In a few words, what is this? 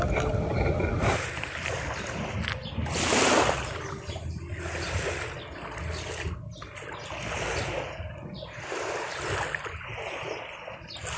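waves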